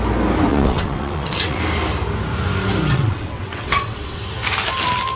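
Metal clinks of a steel ring spanner working the centre nut of a Piaggio Ape diesel clutch assembly, with a sharp ringing clink about three and a half seconds in as the spanner is set down.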